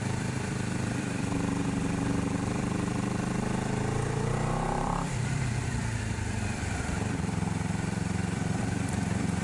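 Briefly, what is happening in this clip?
Honda CBR250RR motorcycle engine pulling along on the move, its revs rising and falling with the throttle.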